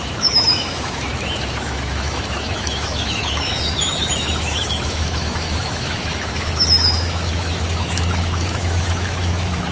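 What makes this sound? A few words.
water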